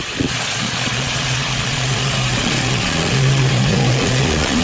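An engine idling steadily, getting louder about three and a half seconds in, over the faint sizzle of chilli paste frying in a wok.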